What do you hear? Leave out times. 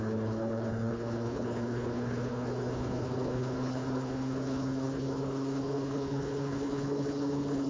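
Honda Gyro X TD01 late-model two-stroke scooter engine, heard while riding.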